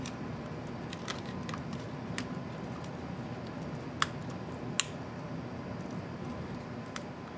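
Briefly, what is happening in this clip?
Irregular sharp clicks and taps of a small screwdriver and the laptop's plastic and metal parts as a ThinkPad Helix tablet is taken apart, scattered over a steady low background noise with a faint steady tone.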